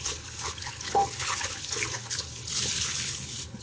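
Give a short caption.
Water splashing as a steel pot of soaking water is tipped out into a stainless steel sink.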